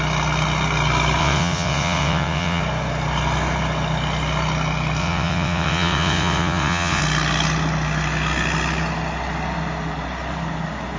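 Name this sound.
combine harvester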